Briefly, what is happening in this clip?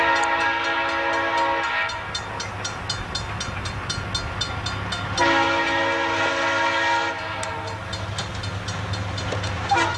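Freight cars rolling past close by, their steel wheels clicking over the rail joints.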